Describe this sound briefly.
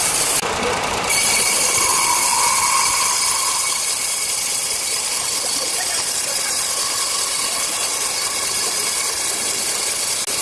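Circular saw machine running steadily with a hissing whir.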